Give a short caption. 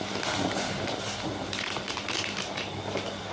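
Slotted plastic spatula stirring and scraping in a metal pan, dissolving jelly powder in just-boiled water.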